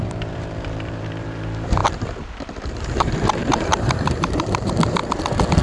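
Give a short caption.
Hornby 00 gauge model train running along its track, heard from a camera riding on its front.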